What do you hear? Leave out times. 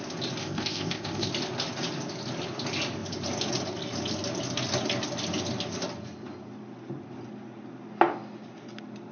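Kitchen tap running into a stainless steel sink while shellfish meat is rinsed by hand under the stream.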